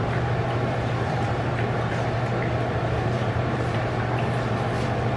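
A steady low machine hum with a few faint scattered ticks.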